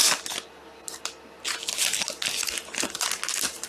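Trading-card pack wrapper and cards being handled. A sharp crinkling rustle comes just after the start, then a pause, then a run of short crinkles in the second half.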